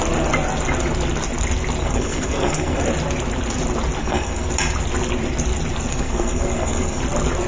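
Fried fish in sambal sauce simmering in a stainless steel wok, a steady sizzling hiss. A spoon clinks against the pan twice about four and a half seconds in.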